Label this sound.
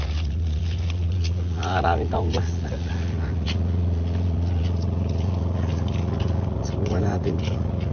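engine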